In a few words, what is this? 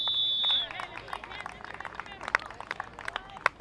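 referee whistle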